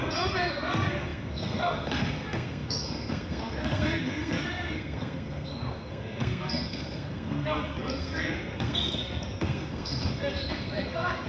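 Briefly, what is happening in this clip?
Basketball dribbled and bouncing on a hardwood court in a large gym, a scattering of sharp thuds, over a background of players' and spectators' voices.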